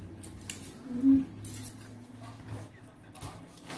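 Eating rice and fish curry by hand from a plate: scattered small clicks of chewing, lip smacks and fingers on the plate, with one short hummed 'mm' about a second in. A steady low hum runs underneath.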